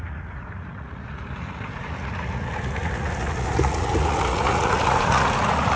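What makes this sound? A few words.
rushing noise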